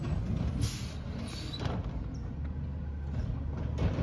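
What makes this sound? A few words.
garbage truck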